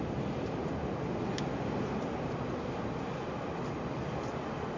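Wind buffeting the microphone: a loud, uneven low rumble, with a single faint click about one and a half seconds in.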